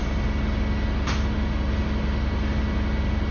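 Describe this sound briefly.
Inside the cabin of a Wright StreetLite single-deck bus standing at a stop: its Mercedes-Benz OM934 four-cylinder diesel engine idles with a steady low hum.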